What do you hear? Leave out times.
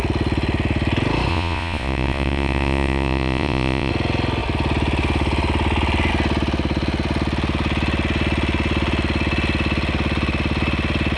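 KTM dirt bike engine running at steady revs.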